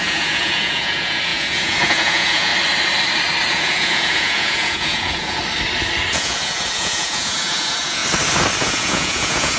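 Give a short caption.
CNC gantry plasma cutter's torch cutting steel plate: a loud, steady hissing rush of the arc.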